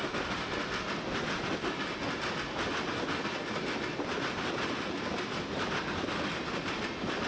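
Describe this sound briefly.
Freight train cars passing close by: tank cars and covered hoppers rolling steadily on steel wheels, with a continuous rumble and the clickety-clack of wheels over rail joints.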